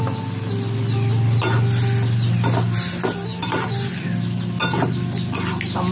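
Metal spatula stirring chili sambal and green onion in a wok of hot oil, with a steady sizzle and several sharp scrapes and knocks of the spatula against the pan.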